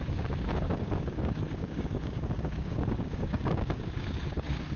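Motorbike running at riding speed, its engine blending with wind buffeting the microphone in a loud, steady rumble.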